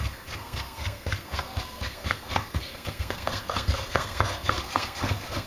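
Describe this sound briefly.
A stick stirring thick polyester resin thickened with talc in a plastic tub, knocking and scraping against the tub's sides in quick, regular strokes as the catalyst is mixed in.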